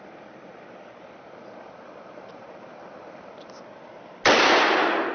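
A single loud handgun shot, apparently from a revolver, about four seconds in, with a long echo dying away over more than a second.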